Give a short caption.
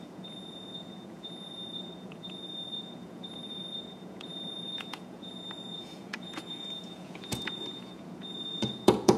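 Alarm keypad's high-pitched piezo beeper sounding short, evenly spaced beeps.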